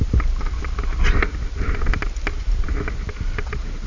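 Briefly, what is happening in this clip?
A rock climber's movement up a crack: scattered scuffs and sharp clicks of hands and gear against the rock, over a steady low rumble on the microphone.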